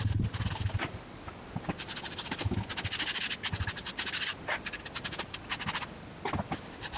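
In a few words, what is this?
brush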